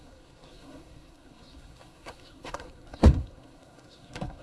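A car door shuts with a heavy thud about three seconds in, the loudest sound, with footsteps and a few lighter clicks and knocks around it and another knock near the end.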